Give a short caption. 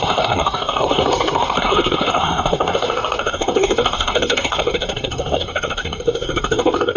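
Robinson R44 helicopter hovering low and settling toward the ground: fast, even rotor chop over the steady drone of its six-cylinder Lycoming piston engine.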